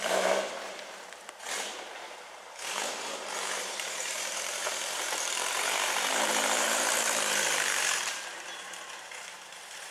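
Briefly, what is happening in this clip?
A VW-engined rail buggy's engine revving in bursts as it climbs, its pitch rising and falling.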